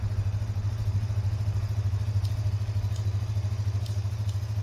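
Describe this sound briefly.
Yamaha MT-25's parallel-twin engine idling steadily.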